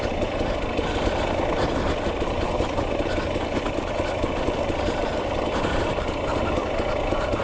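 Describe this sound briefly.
KTM 250 XC-W TPI dirt bike's two-stroke engine running at a fairly steady pitch.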